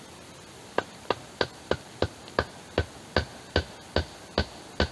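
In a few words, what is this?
wood chopping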